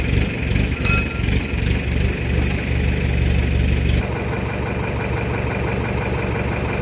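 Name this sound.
crane engine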